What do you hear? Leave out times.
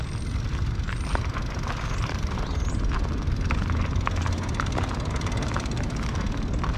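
Steady low engine rumble.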